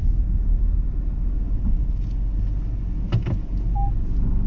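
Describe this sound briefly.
In-cabin rumble of a Citroen C3 Aircross's 1.2-litre three-cylinder turbo petrol engine and tyres at low speed.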